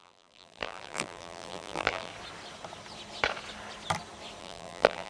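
Open-country ambience with small birds chirping and six sharp cracks at irregular intervals, the last one, near the end, the loudest.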